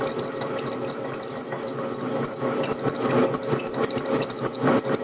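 South Bend 13-inch lathe running with a high-pitched squeak repeating about six times a second over the machine's steady running sound. Its cause on the machine is not yet known.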